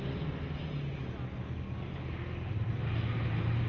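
Off-road racing vehicle's engine running at speed, a steady low drone under a broad hiss, growing a little louder near the end.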